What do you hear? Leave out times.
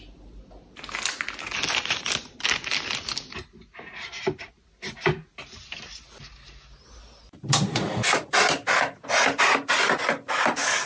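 Close-miked handling sounds of household items being fitted: scattered light clicks and rustling.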